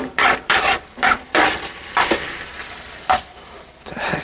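Alfredo sauce being stirred in a pan on the stove, in a string of short, irregular strokes that grow fainter toward the end.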